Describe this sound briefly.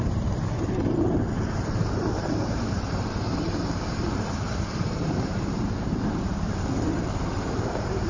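Engine of a motosobaka, a small tracked motor tow, running steadily under load as it pulls a sled through snow.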